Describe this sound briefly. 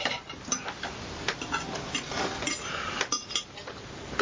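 Close-miked eating sounds of two people eating spaghetti: wet, crackly mouth sounds with many quick clicks of forks against plates.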